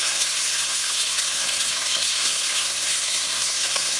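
Chicken pieces and ginger-garlic paste frying in hot oil in a pot, a steady sizzle.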